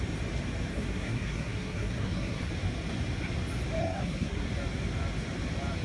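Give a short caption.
Steady cabin noise inside an Airbus A319 airliner descending on approach: an even, low rush of airflow and engine noise with no changes.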